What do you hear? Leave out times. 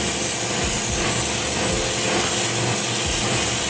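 Spray booth extractor fan running steadily with a hum, together with the hiss of an airbrush spraying a mist coat of acrylic primer onto a resin model car body.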